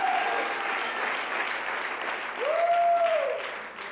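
Church congregation applauding and cheering in response to a call for a shout of praise, with a voice calling out over the clapping about three seconds in; the applause dies away toward the end.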